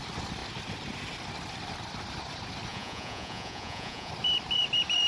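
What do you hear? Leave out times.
Surf breaking on the shore, with wind on the microphone.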